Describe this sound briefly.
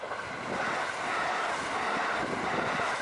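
Kintetsu electric train approaching and passing close by at speed.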